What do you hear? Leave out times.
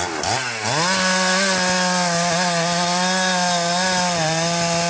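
Husqvarna 390 XP two-stroke chainsaw running at high revs while cutting through a teak log. Its engine pitch holds steady for long stretches and dips and climbs back several times as the throttle is eased and reopened between and during cuts.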